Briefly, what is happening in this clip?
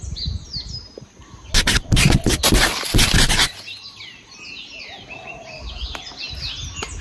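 Many birds chirping and whistling together in forest undergrowth, with irregular low rumbles.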